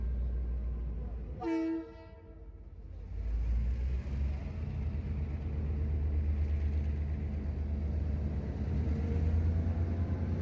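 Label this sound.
train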